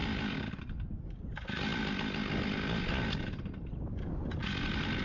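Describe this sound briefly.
Stihl MS 661 two-stroke chainsaw with a 36-inch bar, mounted in an Alaskan mill.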